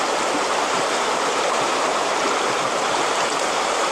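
Shallow rocky stream running steadily, with light water sounds from a plastic gold pan being dipped and worked in it.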